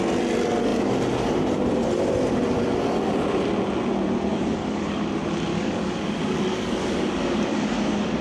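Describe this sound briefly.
A pack of dirt-track stock cars racing together on a clay oval, many engines running at full throttle at once. The sound gradually fades as the field moves away.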